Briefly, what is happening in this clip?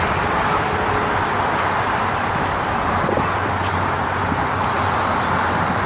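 Steady outdoor hiss of distant road traffic, with a constant high-pitched drone of insects over it.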